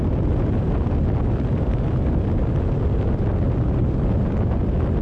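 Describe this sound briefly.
Loud, steady rush of wind over the microphone with road noise from a vehicle driving along a highway at speed.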